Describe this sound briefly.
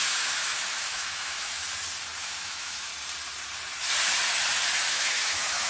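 Tequila-lime-marinated chicken sizzling on a very hot flat-top griddle.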